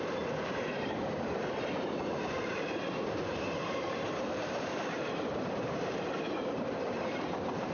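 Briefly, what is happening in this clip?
Double-stack intermodal freight train's container well cars passing close by at speed: a loud, steady rumble of steel wheels on the rails with a regular clatter of wheels over the track.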